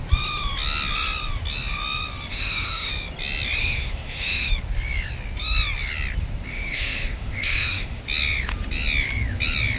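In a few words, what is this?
bird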